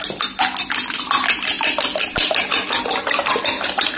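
Fork beating four raw eggs in a ceramic bowl: a fast, even run of clicks as the tines strike the bowl, about seven a second, stopping abruptly near the end.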